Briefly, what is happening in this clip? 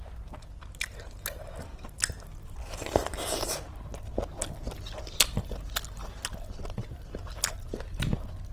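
Close-miked eating: wet chewing and mouth clicks as spiced rice and cabbage are eaten by hand.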